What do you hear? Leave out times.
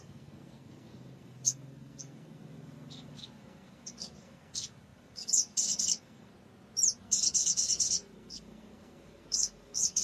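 Caged male sunbird singing.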